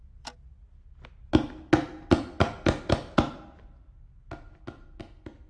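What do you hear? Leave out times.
A series of sharp knocks.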